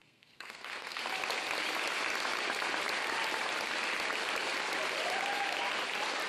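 Audience of children and adults applauding: many hands clapping, starting suddenly about half a second in and going on steadily.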